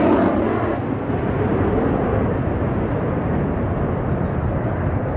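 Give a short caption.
Twin AL-31FP afterburning turbofans of a Sukhoi Su-30MKI fighter, a continuous jet roar that swells and fades as the aircraft manoeuvres.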